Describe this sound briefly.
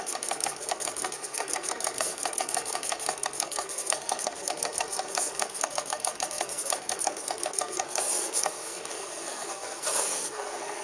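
Graphtec CE-5000 cutting plotter drawing with a ballpoint pen: its motors drive the pen carriage and paper in a rapid, rhythmic mechanical chatter.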